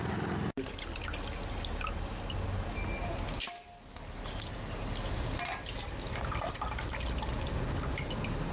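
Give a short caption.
Liquid splashing and dripping in a cooking pot, broken off abruptly several times.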